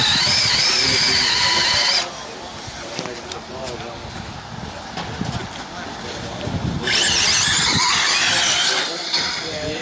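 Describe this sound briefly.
Electric RC touring car running on the track: a high motor whine that rises and falls with the throttle.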